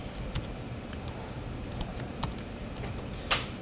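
A few faint, sparse computer-keyboard keystrokes, single key clicks spaced about half a second to a second apart, over near-silent room tone.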